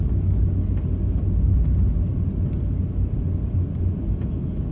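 Cabin noise of a Boeing 737-700 taxiing: the CFM56 engines running at idle as a steady low hum over the rumble of the airframe rolling on the taxiway, with a few faint ticks.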